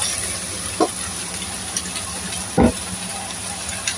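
Broccoli faintly sizzling in a stainless steel pot while a spatula stirs it, with a few light clicks of the spatula against the pot and one loud knock just before three seconds in.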